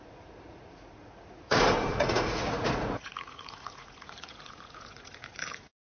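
Tea poured from a glass French press into a glass cup: a loud splashing stream starts suddenly about one and a half seconds in and stops after about a second and a half. A lighter trickle and drips into the cup follow, then the sound cuts off.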